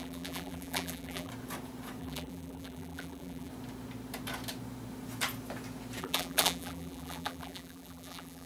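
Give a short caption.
Bosch cordless drill-driver whirring on a screw in a metal amplifier chassis.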